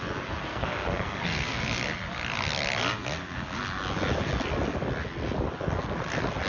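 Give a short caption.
Motocross dirt bike engines revving on the track, the pitch rising and falling.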